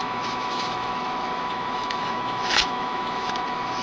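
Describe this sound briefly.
Yarn strands being pulled and slipped into the notches of a cardboard weaving loom.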